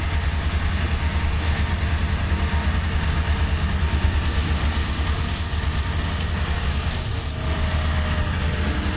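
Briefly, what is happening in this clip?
Tractor engine running steadily under load while driving a hydraulic boom-arm mower cutting along a ditch bank: an even, low rumble with no breaks.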